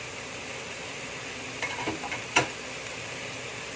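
Vegetable filling sizzling steadily in a hot wok, with a few clicks and scrapes of a wooden spatula and a metal ladle against the wok a little under two seconds in, and one sharp clack about half a second later.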